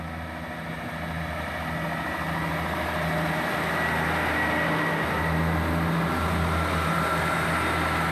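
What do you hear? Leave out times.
Class 158 diesel multiple unit pulling away from the platform, its diesel engine throbbing as it accelerates.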